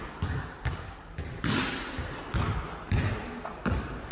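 A basketball dribbled on a hard gym floor, about two bounces a second, each thud echoing in the hall. A high sneaker squeak comes near the end.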